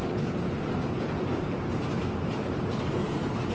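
Steady low room rumble with a faint steady hum, and no separate sounds from handling.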